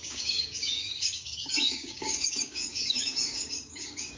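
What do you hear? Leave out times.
Many caged lovebirds chirping and chattering together in a continuous, dense chorus.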